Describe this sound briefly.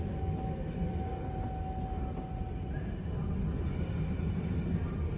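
Coaches of a steam-hauled passenger train rolling past close by on curved track: a steady rumble of wheels on rail.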